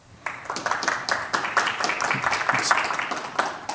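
A small audience applauding: scattered hand clapping that starts about half a second in and dies away near the end.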